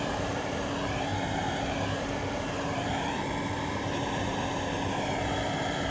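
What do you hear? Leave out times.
Vacuum cleaner running steadily: a constant low hum under the rush of air, its tone shifting slowly as the hose nozzle is moved about over the carpet.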